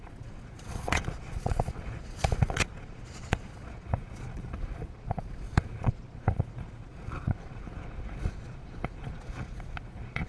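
Footsteps crunching through dry fallen leaves and twigs, with irregular crackles and snaps.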